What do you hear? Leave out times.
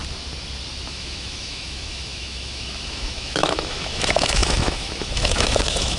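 Clicks and crackling plastic as small bottles, tubes and bags of bird-banding gear are handled.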